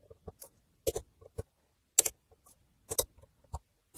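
Small torque wrench clicking as the Torx bolts on a BMW N42 exhaust VANOS unit are tightened to 10 Nm. Sharp clicks come about once a second, some in quick pairs.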